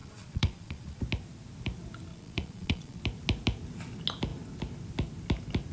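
Stylus tips tapping and clicking on a tablet's glass screen during handwriting: a string of faint, irregular clicks, about two or three a second.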